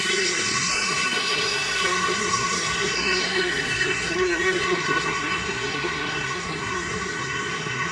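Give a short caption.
Radio-controlled racing boats running at speed: a loud, high, steady whine, with more than one pitch overlapping at times and brief dips in pitch a few times.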